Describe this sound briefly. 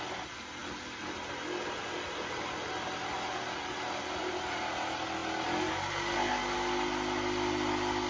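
Corded electric jigsaw running and cutting through the wooden baffle of a speaker cabinet, around its round driver cutout.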